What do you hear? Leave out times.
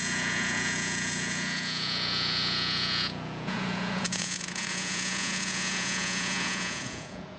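MIG welding a new spindle onto a trailer axle tube.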